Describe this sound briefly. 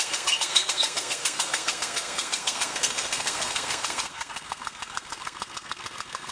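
Standard Monarch garden tractor's engine running with a quick, even firing beat.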